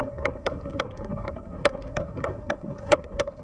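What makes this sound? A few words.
golf clubs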